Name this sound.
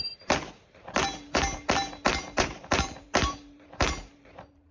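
pistol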